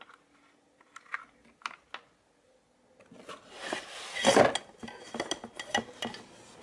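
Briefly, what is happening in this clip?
Hard plastic vacuum-cleaner attachments clicking and clattering as they are handled over a cardboard box.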